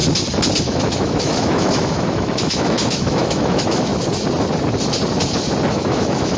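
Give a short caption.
Passenger train running along the track, heard through an open carriage window: a steady rumble of wheels on rail with occasional clacks.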